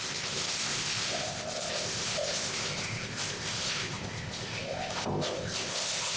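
Clear plastic bag and disposable plastic gloves rustling and crinkling as hands pack ground fish paste into the bag.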